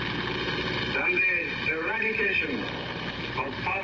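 Speech from an old archival recording, heard under a steady hiss and hum, with no break in the talk.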